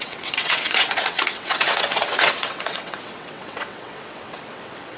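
Paper note being unfolded and handled: a run of crinkling rustles and sharp paper clicks that stops about two and a half seconds in.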